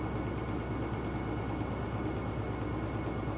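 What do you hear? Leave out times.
Hoover front-loading washing machine drum spinning steadily in an oversudsed load, its motor giving a constant high whine over a low hum.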